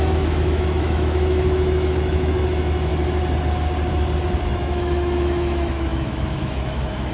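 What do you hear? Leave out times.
Merlo P40.17 telehandler's diesel engine revved up and held at high revs with a steady whine while the boom is raised.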